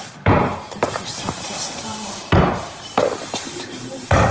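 A wooden drawer and its contents knocking and clattering as someone rummages through it: four sharp knocks, the last near the end.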